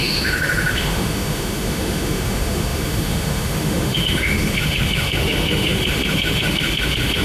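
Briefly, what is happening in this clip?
Nightingale singing: a short phrase of four quick high notes falling to a lower one.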